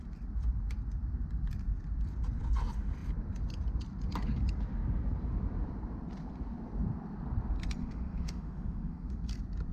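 Scattered light clicks and scrapes of a utility knife blade cutting away old windshield adhesive along the frame, over a steady low rumble.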